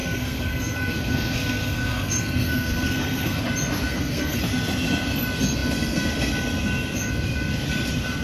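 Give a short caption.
Steady rumble of a Union Pacific coal train.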